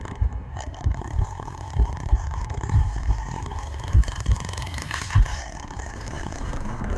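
Horror film soundtrack: a low heartbeat-like thumping that comes in pairs, about one pair a second, under a held high tone that slides down about five seconds in.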